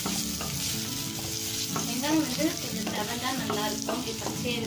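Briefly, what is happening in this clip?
Chopped onions, dried red chillies and curry leaves sizzling in hot oil in a steel kadai while being stirred, with occasional scrapes and taps of the spatula on the pan. This is the tempering stage of a sundal.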